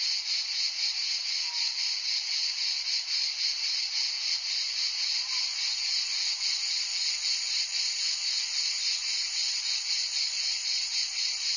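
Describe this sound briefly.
Cicadas buzzing in a steady, fast-pulsing chorus.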